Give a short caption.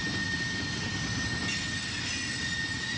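Double-stack intermodal freight cars rolling through a sharp curve. The wheels keep up a steady rumble on the rail, with high, steady flange squeal that comes and goes.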